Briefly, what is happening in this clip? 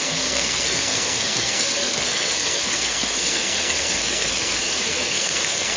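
Steady rush of water from a small stream.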